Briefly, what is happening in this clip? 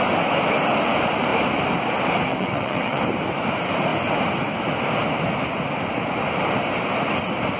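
The Rhine Falls, a large waterfall, pouring over its rocks.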